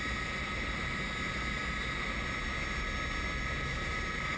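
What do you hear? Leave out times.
Helicopter turbine engine and rotor running, heard inside the cabin.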